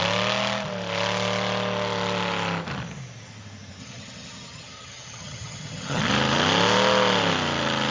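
Demolition derby car engines revving in two long bursts. The pitch climbs and holds for about three seconds, then drops back low. It climbs again about five and a half seconds in and peaks, with a short extra blip near the end.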